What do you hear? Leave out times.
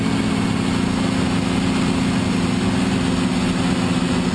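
Motors and propellers of a TBS Discovery quadcopter running steadily in flight, heard from its onboard camera, with air rushing over the microphone.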